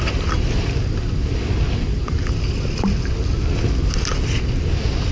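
Steady low rumble of wind on the microphone, with a few faint clicks from handling a spinning reel and one brief falling squeak about two and a half seconds in.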